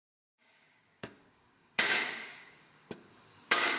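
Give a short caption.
A hammer strikes a steel rod set against the centre bore of an automatic washing machine's metal transmission housing, driving it through to knock out the shaft and bearing.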